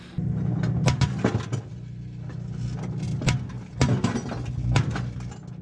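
A running microwave oven hums steadily while .22 rimfire cartridges cook off inside it in sharp, scattered pops. Two come close together about a second in, and more follow near the middle and toward the end.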